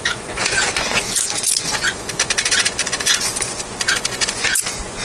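Handling noise from an instrument cluster circuit board being shifted and turned over on a work mat: a run of small clicks, taps and scrapes of its plastic and board edges.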